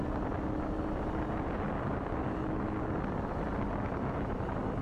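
KTM Duke 250's single-cylinder engine running at steady cruising revs while riding, buried under heavy wind rush on the microphone and road noise.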